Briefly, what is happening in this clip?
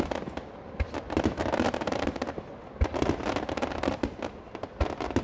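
Starmine fireworks barrage.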